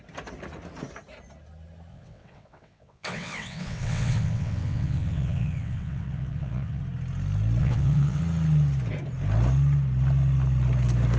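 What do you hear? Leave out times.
Jeep Wrangler TJ engine crawling a rock ledge.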